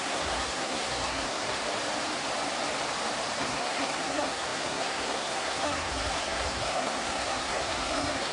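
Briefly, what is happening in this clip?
Stone fountain's water falling and splashing in a steady, even rush.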